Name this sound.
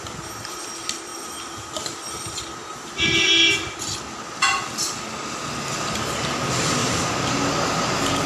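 passing vehicle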